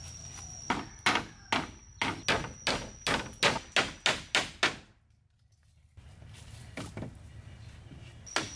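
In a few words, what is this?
wood chopping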